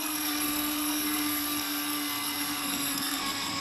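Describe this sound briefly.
JPT 21V brushless cordless drill boring into a 1-inch steel pipe.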